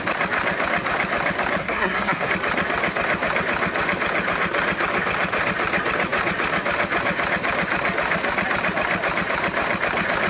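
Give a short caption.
Small vertical marine steam engine running at a fast, steady speed: a rapid, even mechanical beat under a continuous hiss of escaping steam.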